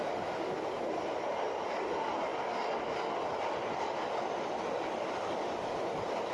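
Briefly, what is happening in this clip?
Toei Shinjuku Line express train passing through an underground station at speed without stopping: a loud, steady noise of its wheels running on the rails, echoing off the station walls.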